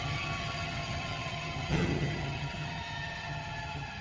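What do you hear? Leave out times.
Electric blower motor on a variable frequency drive winding down on the drive's controlled deceleration ramp after being switched to stop. Its whine and air noise fall steadily in pitch and fade.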